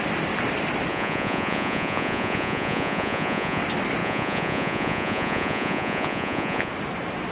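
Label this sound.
rain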